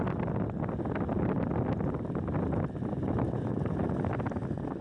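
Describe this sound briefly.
Wind buffeting the phone's microphone over the steady rush of a fast, shallow river.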